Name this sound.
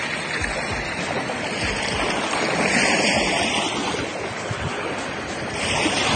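waves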